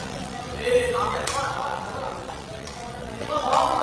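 A sepak takraw ball being kicked during a rally: two sharp smacks, about one and a half seconds in and near the end, over shouts and chatter from players and spectators.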